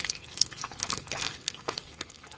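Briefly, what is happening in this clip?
Hands squelching and splashing through shallow muddy water, with water trickling and dripping.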